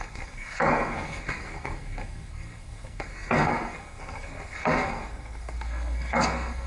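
An oil filter wrench working on a motorcycle's spin-on oil filter as the filter is given a last bit of tightening: four sharp metallic clicks, each with a short scrape, a second or more apart.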